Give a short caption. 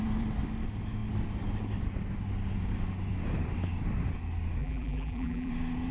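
Triumph Tiger 800 XCA's three-cylinder engine pulling steadily at low speed on a loose gravel track, with tyre and wind noise.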